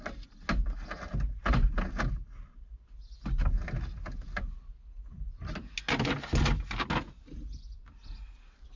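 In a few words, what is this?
hand tools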